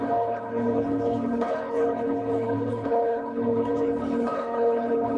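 Several church bells of the Saint-Maclou cathedral tower ringing together in a peal, their tones overlapping. The lowest bell sounds about every one and a half seconds under the higher ones.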